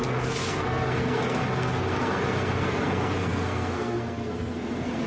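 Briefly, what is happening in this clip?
A Class 66 diesel locomotive's two-stroke EMD engine running as it approaches and passes at speed.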